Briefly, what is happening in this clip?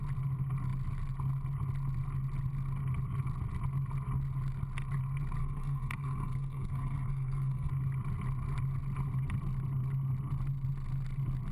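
Mountain bike rolling fast down a gravel trail: a steady low rumble of tyres on gravel with frequent clicks and rattles from the bike over loose stones.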